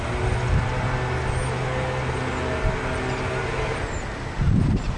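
Steady hum of a vehicle engine that fades out about four seconds in, with faint bird chirps above it. A brief loud low rumble comes near the end.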